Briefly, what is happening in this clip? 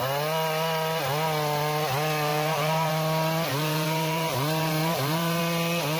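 Petrol chainsaw running at high revs as it cuts into a wooden block. Its pitch sags and recovers over and over as the chain bites into the wood and eases off.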